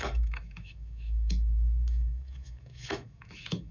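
Tarot cards being laid down one by one on a tabletop: about four sharp taps as cards are set down and pressed flat, with a low rumble from the hands handling the cards in the first half.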